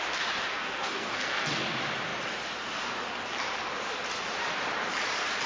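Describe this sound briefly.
Ice hockey play in an indoor rink: sharp clacks and thuds of sticks and puck against the boards at irregular moments, over a steady background of spectators' voices.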